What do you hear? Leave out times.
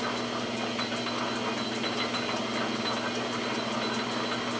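Metal lathe running steadily with a greased parting tool cutting a back-cut groove into a rifle barrel: a constant motor hum under the scraping noise of the cut, with a few faint ticks. The tool is cutting freely.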